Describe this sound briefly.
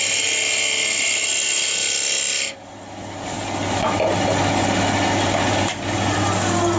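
Wood lathe turning a small wooden box blank while a hand-held turning chisel cuts it.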